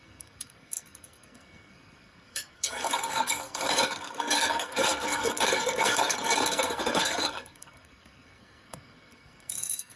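Ice cubes clinking and rattling inside a stainless steel tumbler of iced whisky as it is lifted and tilted, for about five seconds, with a few more short clinks near the end.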